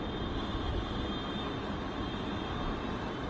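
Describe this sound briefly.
City street traffic noise: a steady rumble and hiss.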